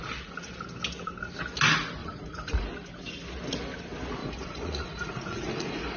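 Water splashing and dripping in a stainless-steel kitchen sink as a young chimpanzee moves about under the tap, with scattered small clicks. A sharp knock about one and a half seconds in and a smaller one a second later.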